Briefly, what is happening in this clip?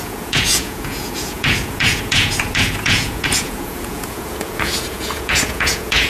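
Chalk writing on a blackboard: short, irregular taps and scrapes of the chalk as letters are written, coming in runs with brief pauses between.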